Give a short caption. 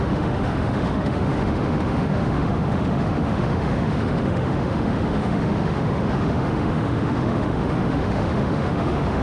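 Steady in-flight noise of a 1950 Beechcraft Bonanza B35: its single piston engine and propeller running at cruise, mixed with rushing airflow over a camera mounted outside under the wing. The sound does not change.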